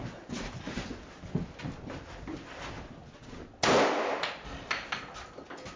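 One loud gunshot about three and a half seconds in, ringing off the walls of an indoor range, among quieter scattered knocks and clatter of the shooter moving with his gun.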